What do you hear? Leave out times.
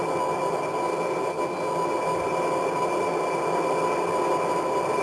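Steady machinery noise with a low hum, cut by two brief dropouts.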